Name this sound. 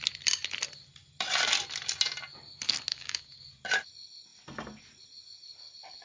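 clattering objects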